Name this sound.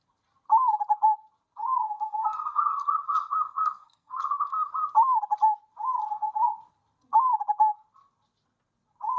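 zebra dove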